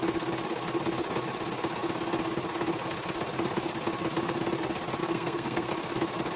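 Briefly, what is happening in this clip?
CNY E900 computerised embroidery machine stitching a design: a steady fast needle-and-motor hum with a constant whine.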